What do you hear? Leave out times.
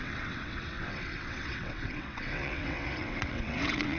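Honda CRF450 motocross bike's single-cylinder four-stroke engine under race throttle on sand, its pitch rising and falling over and over as the rider accelerates, shifts and backs off, with scattered sharp ticks throughout.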